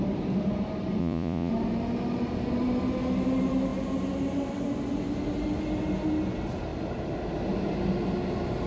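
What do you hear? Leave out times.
Siemens electric train pulling away from the platform.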